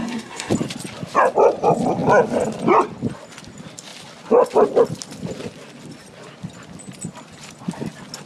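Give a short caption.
Dogs barking in short bursts.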